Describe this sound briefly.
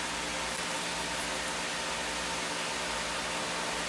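Steady background hum and hiss.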